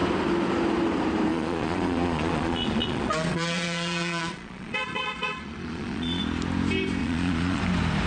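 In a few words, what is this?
truck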